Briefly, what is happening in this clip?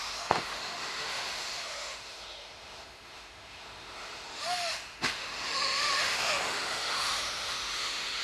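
Team Associated B5M 1/10-scale electric buggy lapping the track, its motor whining up and down in pitch as it accelerates and brakes.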